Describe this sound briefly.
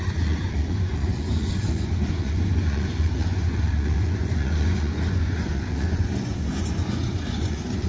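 Freight train tank cars rolling past close by: a loud, steady rumble of steel wheels on the rail.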